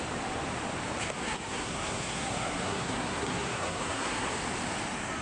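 Ocean surf washing steadily onto a sandy beach, a continuous rush of breaking waves.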